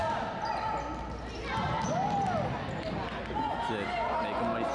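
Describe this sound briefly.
Basketball game sounds in a gymnasium: a ball being dribbled on the hardwood court and sneakers squeaking in short rising and falling chirps, under spectators' chatter.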